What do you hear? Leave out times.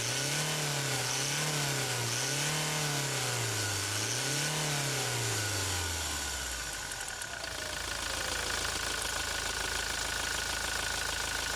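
2021 Toyota Hilux's 204 hp 2.8 turbodiesel engine running with the bonnet open, with a steady high whine over the engine note.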